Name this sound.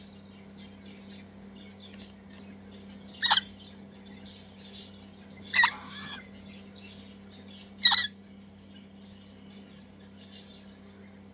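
parrot chick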